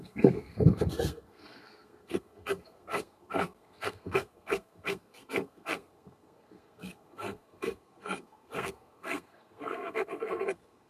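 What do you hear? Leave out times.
Pastel pencil scratching on gesso-coated watercolour paper.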